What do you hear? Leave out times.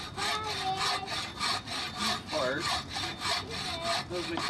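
TrailBlazer 24-inch takedown buck saw cutting through a 10-inch log.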